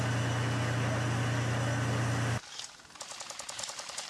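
T-90 tank's 1000 hp diesel engine running loud and steady with a deep hum. It cuts off abruptly about two and a half seconds in, giving way to quieter rapid sharp crackling.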